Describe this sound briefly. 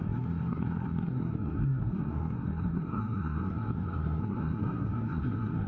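Kawasaki KVF650 ATV's V-twin engine running as it rides a trail, its pitch rising and falling several times with the throttle.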